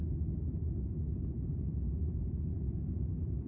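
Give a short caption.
Steady low rumble of the engines and rushing air inside the economy cabin of an Airbus A350-1000 in its climb after takeoff. The twin Rolls-Royce Trent XWB-97 engines run at climb power, heard through the cabin wall by the window seat.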